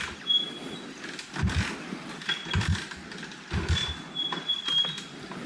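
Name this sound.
motorcycle engine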